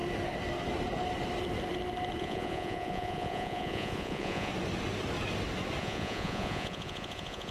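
Gatwick Express Class 387 Electrostar electric multiple unit moving away from the platform: a steady electric motor whine over the rumble of wheels on rails. The whine stops about halfway through, and the rumble eases slightly near the end as the train draws off.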